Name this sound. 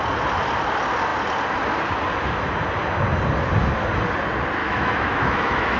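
jet engine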